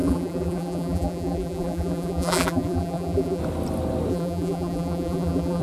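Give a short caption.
A steady low mechanical hum at one unchanging pitch.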